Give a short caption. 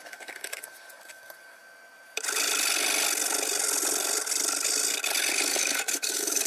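A hand file rasping back and forth across cypress wood in quick, repeated strokes.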